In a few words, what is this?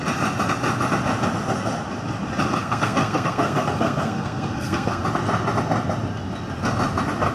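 freight train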